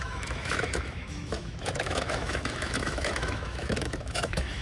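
Irregular light clicks and crackles of blister-packed die-cast cars being handled and slid along store pegs, over a low steady hum.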